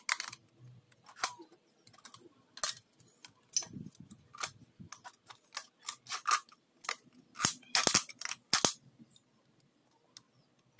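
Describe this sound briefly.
Scissors snipping through the thin metal wall of an empty drink can.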